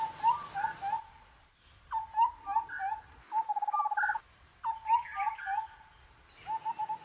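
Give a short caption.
Indian scimitar babbler calling.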